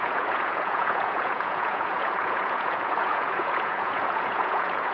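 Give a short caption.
Shallow stream running over rocks and a small cascade: a steady, even rush and babble of water that does not change.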